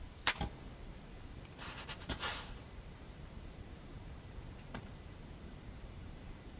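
Hair scissors snipping through a lock of hair in a few sharp clicks: a quick pair just under half a second in, a louder cluster with a short rustle of hair about two seconds in, then single fainter snips later.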